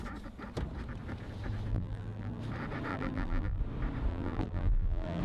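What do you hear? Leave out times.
Steady cabin hum of a 2014 Toyota RAV4 idling, heard from inside the car.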